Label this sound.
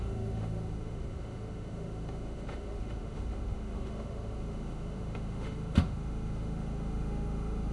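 lawn mower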